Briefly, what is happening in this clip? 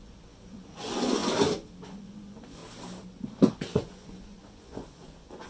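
A rotary cutter rolling through cotton fabric along a plastic quilting ruler on a cutting mat.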